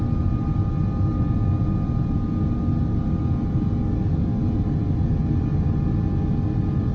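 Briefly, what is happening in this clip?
Boeing 777-300's Rolls-Royce Trent jet engines heard from inside the cabin over the wing, spooling up to takeoff thrust.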